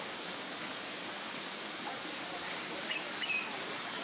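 Steady rush of water from a garden pond's waterfall, heard as an even hiss. A few faint, short high chirps come about three seconds in.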